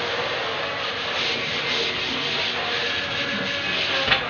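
A chalkboard duster wiping chalk off a chalkboard, a continuous scrubbing rub against the board's surface.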